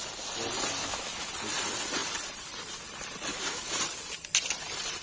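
Powdered bait mix pouring from a plastic sack into a plastic bucket: a steady rushing hiss that thins out toward the end, with one sharp click about four and a half seconds in.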